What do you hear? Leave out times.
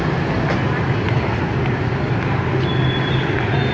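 City street traffic: a steady hum of motorbike and car engines passing on the road.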